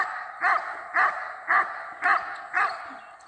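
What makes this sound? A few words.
dog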